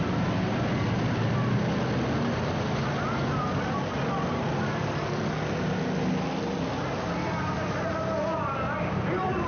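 A pack of dirt-track stock cars racing, many engines running together at speed in a steady, loud wash, with voices mixed in.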